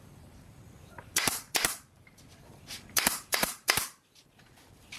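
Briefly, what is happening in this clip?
Pneumatic nail gun firing into pine pallet slats: about nineteen sharp shots, mostly in quick pairs.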